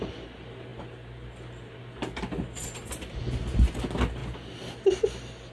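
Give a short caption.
Squirrels scampering over a bed's fabric covers: rustling and scrabbling of claws on cloth.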